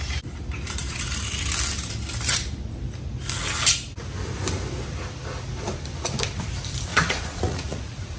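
Cardboard being marked and cut along a metal straightedge: two long scraping strokes, the second ending in a sharp knock, then rustling and light clicks as the cardboard and the level are moved.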